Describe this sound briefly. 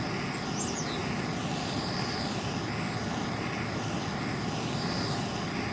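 Handheld propane torch burning steadily as it heats an oxalic acid vaporizer, a constant hissing roar.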